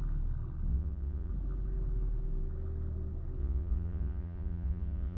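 Cars creeping along in slow town traffic: a steady low rumble of engines and road noise.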